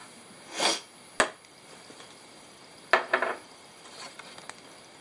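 Handling noises from a tabletop vacuum mold press while the freshly molded plastic sheet is taken out: a short rush of sound about a second in, a sharp click about half a second later, and another click with brief clattering around three seconds in.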